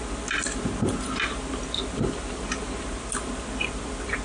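Someone eating a bite of freshly cooked fish: quiet chewing with a handful of light clicks and small taps, like utensils on a plate.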